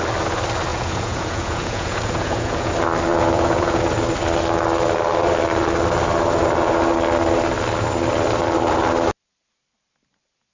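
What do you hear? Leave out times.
UH-60 Black Hawk helicopter hovering with a sling load: steady rotor and turbine noise.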